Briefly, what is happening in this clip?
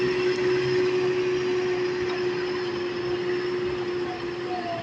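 JCB 3DX Super backhoe loader's diesel engine running while the machine drives and pushes soil.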